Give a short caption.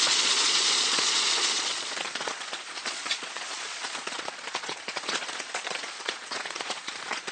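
Pork belly and kimchi sizzling on a hot griddle pan.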